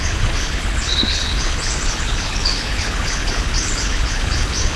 dale, Piramida, Slovenia - spring waters
spring sounds ... stream, distant carbide firing, birds